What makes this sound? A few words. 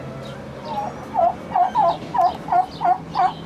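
chicken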